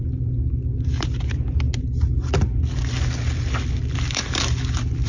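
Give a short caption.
Bubble wrap being handled and pulled open around a cardboard package.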